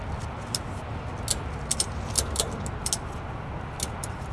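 Ratchet tie-down strap being tightened by hand: a dozen or so faint, sharp clicks of the ratchet, unevenly spaced, bunched together in the middle.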